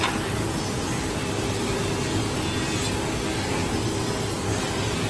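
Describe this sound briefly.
Woodmaster four-sided moulder and the factory's woodworking machinery running steadily: a constant machine hum under an even hiss.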